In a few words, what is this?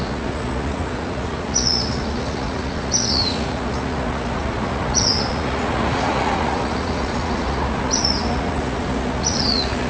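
bird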